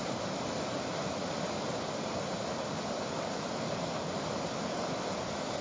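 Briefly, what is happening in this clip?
Small waterfall spilling over a low rock ledge into a foaming pool, heard up close as a steady, unbroken rush of falling and splashing water.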